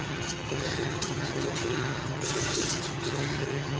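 Domestic pigeons cooing faintly: several low, wavering coos.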